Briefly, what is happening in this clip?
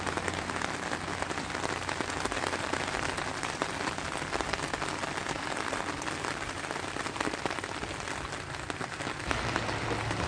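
Steady rain falling and pattering on rock and puddles, with drops dripping from a cave overhang and a few sharp ticks.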